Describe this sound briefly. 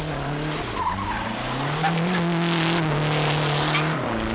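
Rally cars driven flat out one after another, among them a Lancia Delta Integrale and a BMW E30, their engines revving hard and rising and dropping in pitch with gear changes and lifts, over the rush and spray of tyres sliding on loose gravel.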